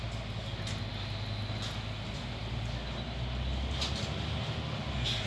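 Mercedes-Benz Citaro articulated city bus running as it drives along, heard from inside the front of the passenger cabin: a steady low engine hum with a few light rattles.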